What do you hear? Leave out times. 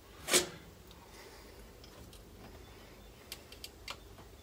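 Irregular sharp clicks and light taps of a screwdriver and a circuit breaker against a metal breaker panel as the breaker is seated and its wire terminal screws are worked.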